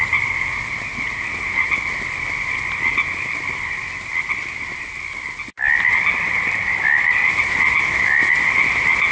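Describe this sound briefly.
A chorus of frogs croaking continuously, calls overlapping in a steady, pulsing texture.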